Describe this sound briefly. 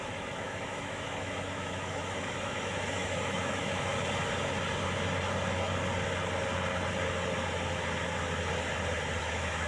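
Steady wash of ocean surf breaking on a beach.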